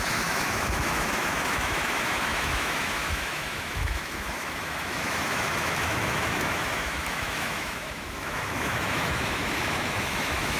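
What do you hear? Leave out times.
Small ocean waves breaking and washing up a sand beach.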